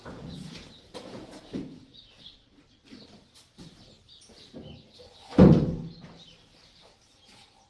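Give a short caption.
Small birds chirping on and off, with scattered soft knocks and scrapes of wall work.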